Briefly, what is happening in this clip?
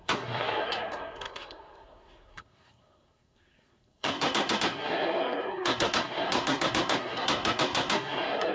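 AR-15 rifle with a Timney trigger being fired.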